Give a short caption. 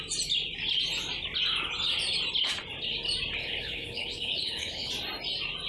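Small songbirds chirping and twittering, many short overlapping calls.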